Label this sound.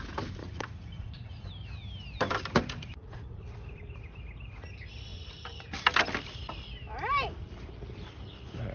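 branches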